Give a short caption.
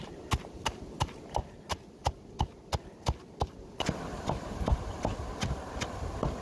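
Wooden pestle pounding salt, red chillies and garlic in a clay mortar.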